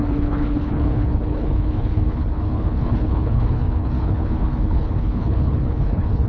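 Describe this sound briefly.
A car driving along: steady engine drone over low road rumble, its pitch rising a little and easing back.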